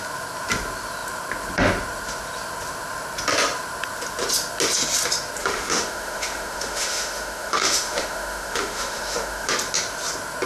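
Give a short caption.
Table knife scraping a soft spread onto slices of bread in short strokes, with light clicks and taps of the blade on the wooden cutting board and the tub.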